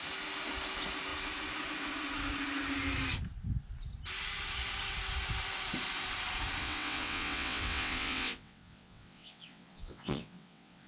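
Power drill driving screws into wooden stair treads in two long runs, its motor whine steady and then cutting off, with a short pause between them. After it stops there is one brief click.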